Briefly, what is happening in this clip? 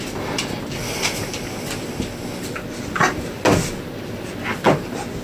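Two Mastador puppies wrestling on a bed: soft scuffling with small ticks.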